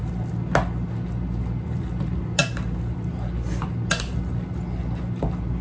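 A spoon stirring a wet ground pork and minced carrot filling in a bowl, with four sharp knocks of the spoon against the bowl, over a steady low hum.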